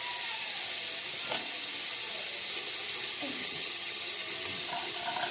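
Water running steadily from a tap in a thin stream into a basin, a constant hiss.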